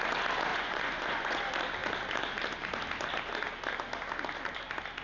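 A room full of guests applauding, with a few cheers and voices mixed in near the start; the clapping thins out toward the end.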